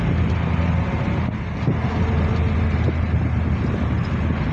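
Road noise heard from inside a moving car's cabin: a steady low engine and tyre rumble with an even hiss.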